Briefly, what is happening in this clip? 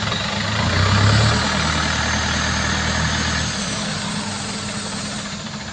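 A farm tractor's diesel engine running under load as it tows a loaded truck up a muddy slope, its note shifting in pitch now and then and fading as it pulls away.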